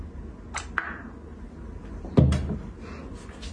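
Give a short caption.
A hand rubbing gritty exfoliating body scrub over a wet forearm.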